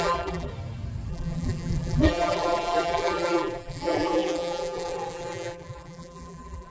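Diesel freight locomotive's multi-note air horn sounding for a road crossing: a short blast, then a long blast with a brief break in it. A low rumble from the approaching train runs underneath and eases off once the horn stops.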